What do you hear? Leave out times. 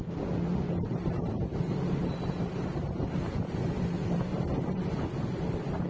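Steady wind blowing across the microphone over the rush of water churning along the hull of a large ship under way at sea, with a low, even drone underneath.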